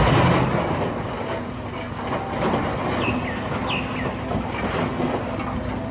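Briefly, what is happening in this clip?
Wheel loader's diesel engine running as it tips a bucket of earth into a dump truck's bed.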